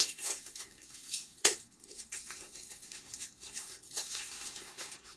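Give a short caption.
Crinkling and tearing of plastic wrapping as a sealed trading-card box or pack is opened.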